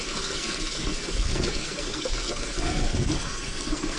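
Small forest brook trickling steadily, with a few soft low thumps.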